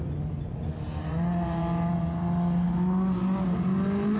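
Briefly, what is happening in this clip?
Bilcross race cars on a gravel and dirt track, engines revving hard and easing off through the corners.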